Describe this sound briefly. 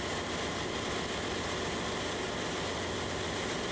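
Steady drone of a ship's engine-room machinery running.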